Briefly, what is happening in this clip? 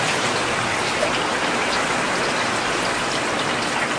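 Heavy rain falling steadily: an even, dense hiss of downpour.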